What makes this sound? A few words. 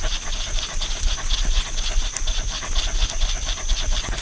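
dog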